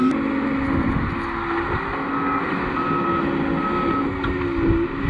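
John Deere compact track loader's diesel engine running steadily as it works the dirt, its pitch shifting with load, with the backup alarm beeping once at the start and three times a little past midway.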